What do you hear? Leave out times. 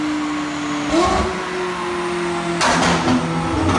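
McLaren 675LT's M838T twin-turbo V8, breathing through a custom Secret Weapon exhaust, revving.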